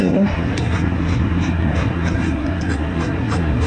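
Kakimori brass dip nib scratching on paper in a run of short, light, evenly repeated strokes as it draws ink test lines.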